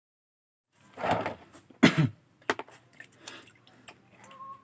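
Silence for about a second, then handling noises: a rustle and a loud knock, followed by a sharp click and light scattered clicks and scrapes as fish are cleaned with scissors in a plastic basin.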